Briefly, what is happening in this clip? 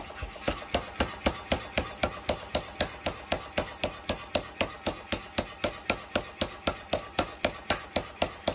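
Power hammer forging a red-hot steel bar.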